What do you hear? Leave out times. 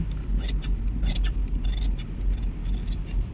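Large tailor's shears cutting through cloth: a run of irregular sharp snips and blade clicks, over a steady low hum.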